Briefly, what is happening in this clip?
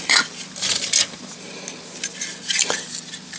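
Irregular small clicks, taps and short scrapes of hard plastic model parts and hobby tools being handled on a workbench, over a steady low hum.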